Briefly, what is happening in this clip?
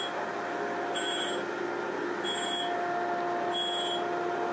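Hybco tool and cutter grinder running while sharpening a countersink: a steady motor hum with extraction hiss.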